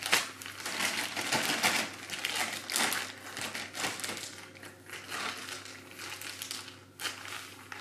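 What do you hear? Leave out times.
Plastic zip-top bag crinkling and rustling in irregular bursts as hands knead and press a block of raw beef inside it.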